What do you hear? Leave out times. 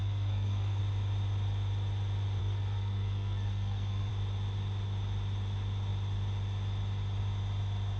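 Moragon M-1 light aircraft's piston engine and propeller running at steady power in the climb after takeoff, heard from inside the cockpit: a loud, even low hum that holds the same pitch throughout.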